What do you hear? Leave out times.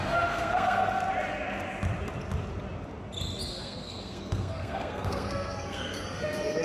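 Basketball game in a large gymnasium: the ball bouncing and knocking on the hardwood court amid indistinct shouts and voices of players and onlookers, echoing in the hall.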